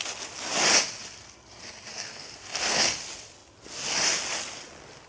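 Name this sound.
dry leaves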